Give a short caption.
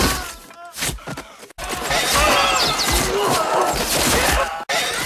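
Volley of arrows thudding and clattering into wooden shields, with men groaning and crying out.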